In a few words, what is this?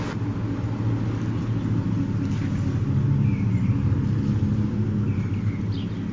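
engine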